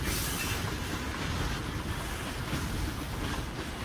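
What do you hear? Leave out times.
Freight train of railway tank cars rolling past: steady noise of steel wheels on the rails.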